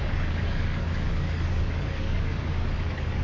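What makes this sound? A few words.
traffic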